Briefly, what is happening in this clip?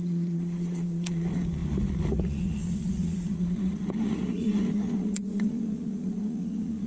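Boat motor running with a steady low hum that slowly rises in pitch and grows louder, over a low rumble.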